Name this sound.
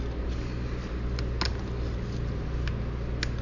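antenna housing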